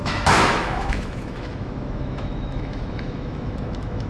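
A sudden loud bang about half a second in, fading within half a second, then a smaller knock, over a steady low rumble.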